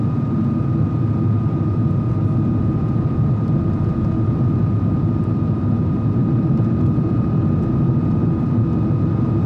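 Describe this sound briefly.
Cabin noise of a Boeing 777-200 airliner climbing out after take-off.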